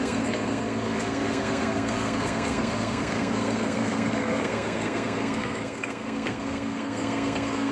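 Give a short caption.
Vertical bandsaw running steadily on a recycled 1-inch blade that has been welded back into a loop, cutting through an aluminium bar.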